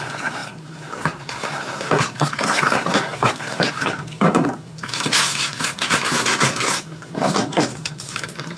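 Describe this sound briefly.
Water being stirred by hand, swishing with many irregular knocks and scrapes, as beer enhancer is mixed into hot water to dissolve the clumps. A steady low hum runs underneath.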